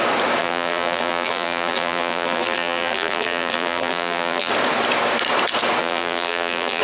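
Small metallic clinks of a wrench and steel studs against the metal hub plate of a street-sweeper pickup broom as the studs are installed, over a steady faint hiss. A few light clicks come about two and a half seconds in, and the loudest pair of clinks comes about five seconds in.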